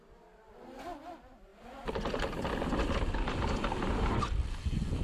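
Rough, rumbling noise of mountain bike riding on a dirt trail, like wind buffeting a microphone along with tyre noise. It starts suddenly about two seconds in after a quiet start.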